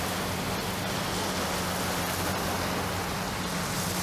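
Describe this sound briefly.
Small waves breaking and washing on a shingle beach: a steady rushing noise, with a faint low hum underneath.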